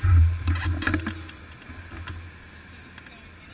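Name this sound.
road traffic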